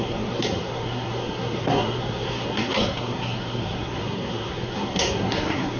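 Barista working the espresso bar: a sharp knock about one and a half seconds in, the loudest sound, with smaller knocks near the start and about a second later and a bright clink near the end. Underneath runs a steady low hum.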